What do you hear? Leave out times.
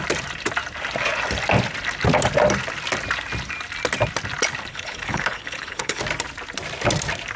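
Water poured from a metal basin over a heap of young green coconuts in two runs.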